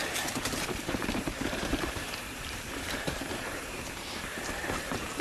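Mountain bike riding downhill over a rooty dirt trail: a steady rush of tyres on the ground, broken by frequent irregular knocks and rattles as the bike hits roots.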